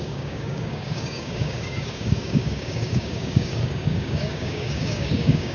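Low, steady rumble of a passenger train at a railway platform, with irregular low thumps in the second half and voices in the background.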